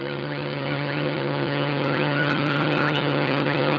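Outboard motor on a long wooden river canoe running at a steady high speed, its drone growing slightly louder over the few seconds.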